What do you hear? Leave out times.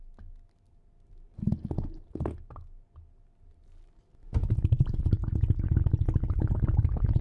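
Minke whale vocalisation recorded underwater: short bursts of low pulses.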